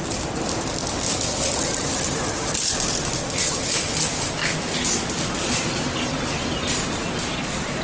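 Soft, irregular close-up rustling and light shaking sounds, a few short crisp bursts every second or so, over a faint steady background ambience.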